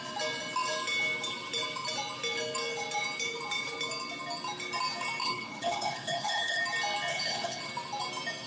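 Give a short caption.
Many cowbells (sonnailles) on a grazing herd clanking at once: a continuous jangle of overlapping ringing tones at many different pitches.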